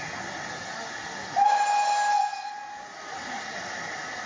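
Steam tank locomotive hissing steadily with escaping steam, and about one and a half seconds in a single steady steam-whistle blast of about a second that fades away, after which the hiss continues.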